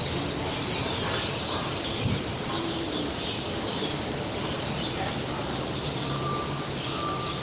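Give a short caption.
A dense, steady din of many small caged birds chirping and squawking together, pitched high.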